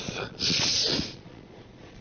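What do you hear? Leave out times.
A man's forceful breathing while holding a plank under load: a short rush of breath.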